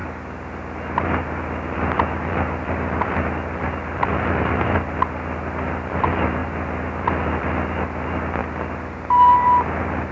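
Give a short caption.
A National Bureau of Standards time-signal broadcast on 10 MHz, received on a Realistic DX-302 shortwave receiver.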